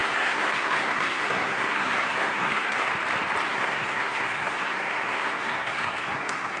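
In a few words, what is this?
audience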